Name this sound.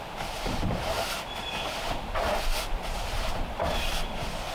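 broom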